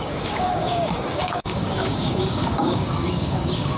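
Rural outdoor ambience: a steady high-pitched insect drone with scattered bird chirps and a few light clicks. The drone cuts off suddenly about one and a half seconds in, leaving fainter bird calls.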